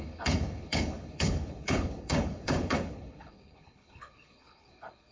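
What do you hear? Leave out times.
Hammer driving a nail into a wooden railing post.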